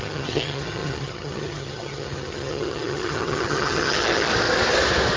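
Wind buffeting the microphone, with the engine noise of a passing vehicle swelling steadily louder through the second half.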